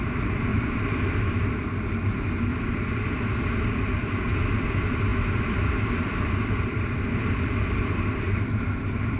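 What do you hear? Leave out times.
Steady wind rush on the microphone from the airflow of paraglider flight: a continuous low rumble with a fainter hiss above it.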